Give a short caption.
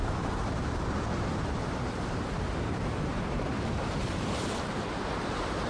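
Rough surf and wind.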